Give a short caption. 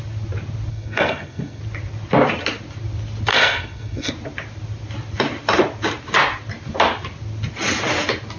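Wooden display panels being handled, set down and slid into place on a table: irregular wooden knocks and clacks.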